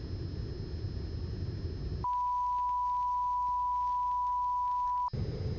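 A steady, high pure test tone of the kind that goes with colour bars sounds for about three seconds, cutting in abruptly about one and a half seconds in and stopping just as abruptly. Before and after it there is a low, noisy background hiss and rumble.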